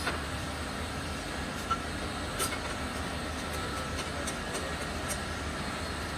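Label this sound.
factory machinery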